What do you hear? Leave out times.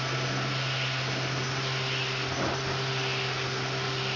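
Vacuum cleaner running steadily, its hose nozzle being stroked through a cat's long fur.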